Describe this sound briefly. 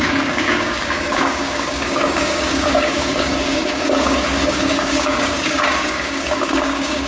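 An American Standard Madera commercial toilet flushing through its chrome manual flushometer valve.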